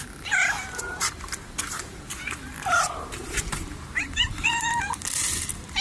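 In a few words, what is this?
cat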